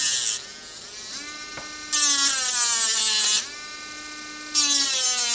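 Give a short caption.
Handheld mini rotary tool whining in repeated runs as it cuts and sands a round opening in a thin plastic sheet. Its pitch sags each time the bit is pressed into the plastic and climbs back when it is eased off.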